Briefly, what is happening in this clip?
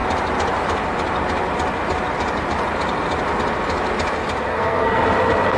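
TGM6A diesel-hydraulic shunting locomotive running toward the listener.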